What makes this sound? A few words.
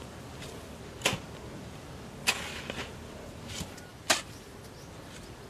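hoe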